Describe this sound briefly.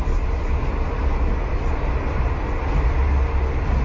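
Passenger train running, heard from inside the carriage: a steady low rumble with a faint even hum and a few light clicks.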